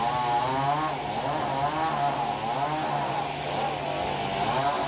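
Sawmill saw cutting through a board: a steady machine hum under a whine whose pitch rises and falls over and over.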